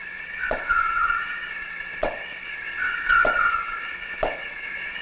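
Chopping blows into wood, five sharp strokes about a second apart, typical of an axe cutting into a tree trunk to open a wild bees' nest. A steady high-pitched drone runs underneath.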